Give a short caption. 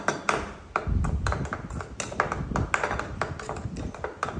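A metal spoon working in a small ceramic bowl of mashed fruit.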